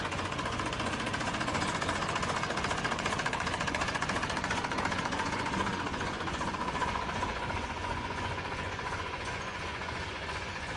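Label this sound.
tractor engine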